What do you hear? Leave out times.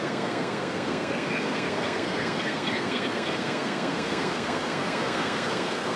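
Ocean surf: a steady wash of breaking waves with gentle swells.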